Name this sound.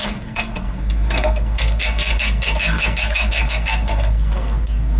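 ratchet screwdriver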